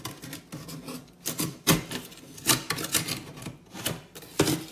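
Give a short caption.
Fillet knife and bicolor razor clam shell scraping and clicking against each other and the stainless steel sink as the meat is cut from the shell: an irregular string of sharp clicks and rasping scrapes.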